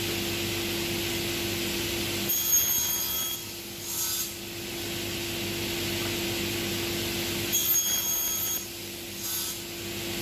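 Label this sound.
table saw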